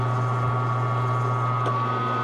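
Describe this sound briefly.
Benchtop mill-drill spindle motor running with a steady whine over a low hum, the bit being fed into a metal workpiece.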